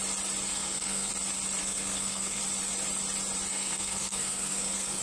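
Vegetables frying gently in an oiled kadai, a soft steady sizzle with a low steady hum underneath.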